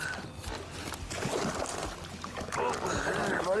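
Unclear words from a man's voice over water lapping against a boat.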